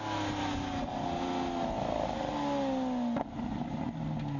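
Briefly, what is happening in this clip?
Lamborghini Aventador Roadster's 6.5-litre V12 heard from the open cabin.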